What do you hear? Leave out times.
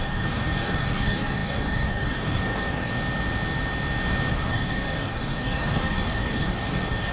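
Cabin noise of an Agusta A109BA twin-turboshaft helicopter in steady cruise: an even high whine of several steady tones over constant low-pitched engine and rotor noise.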